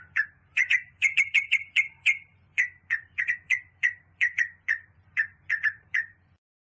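Yellow-vented bulbul calling: a quick run of short, sharp chirping notes at about the same pitch, several a second, over a faint low hum. The calls stop abruptly about six seconds in.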